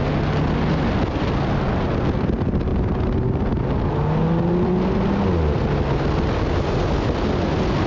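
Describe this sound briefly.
Alfa Romeo 4C's turbocharged four-cylinder engine running hard under heavy wind rush on the outside-mounted microphone during a fast autocross run.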